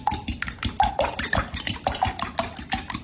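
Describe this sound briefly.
Fork whisking beaten eggs in a glass bowl.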